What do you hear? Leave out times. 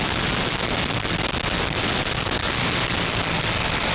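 Onboard sound of a Ducati 888's V-twin engine at racing speed, its pitch rising and falling with the throttle, buried under heavy wind rush on the microphone; the recording is overloaded, near full scale.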